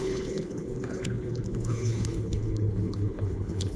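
Distant motorcycle engines droning, a steady low hum that drops slightly in pitch about three seconds in. Over it come faint clicks and squishes of cut bait being worked onto a large catfish hook.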